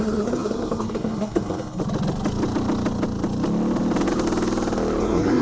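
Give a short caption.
Dirt bike engine running hard under a rider on a rough trail, its pitch rising and falling as the throttle opens and closes, with rattling from the bike over the bumps.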